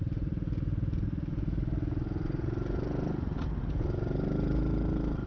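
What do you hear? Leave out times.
Small TaoTao single-cylinder dirt bike engine running under way, its note rising and falling with the throttle.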